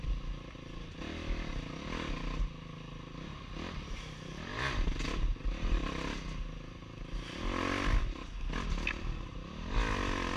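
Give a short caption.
Honda dirt bike engine revving up and down as it is ridden hard along a tight woodland trail, heard from a helmet-mounted camera. Brush scrapes past and the bike clatters over bumps.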